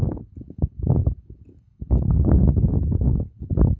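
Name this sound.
wind noise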